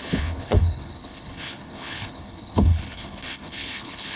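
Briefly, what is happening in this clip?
Wooden fold-out table being set up.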